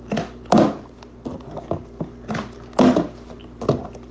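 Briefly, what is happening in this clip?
Plastic drink bottle being flipped and landing on a hardwood floor.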